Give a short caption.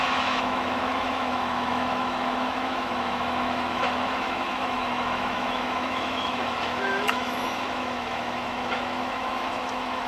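Diesel engines of railway track maintenance machines running steadily, a constant drone with a steady low hum, swelling a little a couple of times.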